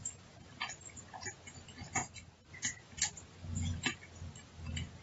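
Chopsticks clicking and tapping faintly and irregularly against a ceramic bowl and the Maltesers in it, with the sharpest click about three seconds in.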